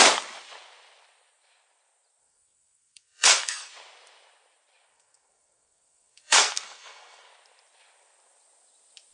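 Four single pistol shots from a Glock, about three seconds apart, each trailing off briefly, fired at steel targets 50 yards away.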